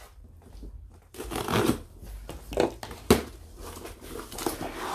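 Cardboard shipping box being handled and opened: scraping and rustling of cardboard in short bursts, with one sharp knock a little past the middle.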